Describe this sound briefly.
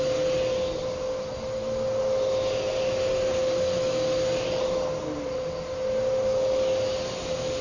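Bagless upright vacuum cleaner running on carpet: a steady motor whine under a rushing hiss that swells and fades as it is pushed back and forth.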